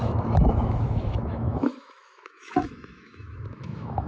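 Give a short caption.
Steady outdoor background rumble with faint distant voices.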